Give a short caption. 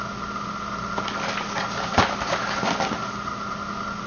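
Cardboard box of instant oatmeal packets handled and turned over in the hands: scuffing and rustling in several short spells, with a few sharp taps. A steady hum runs underneath.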